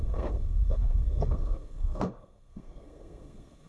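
Footsteps on dry dirt, about two a second, with wind rumbling on the microphone. About two seconds in, both cut off suddenly to a much quieter background.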